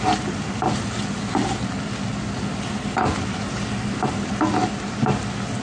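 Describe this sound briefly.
Stir-frying in a nonstick frying pan.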